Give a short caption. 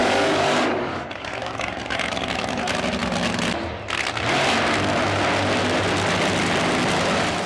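Nitro Funny Cars' supercharged V8 engines at full throttle during burnouts, rear tyres spinning, very loud, with brief drops where one car's run cuts to the next.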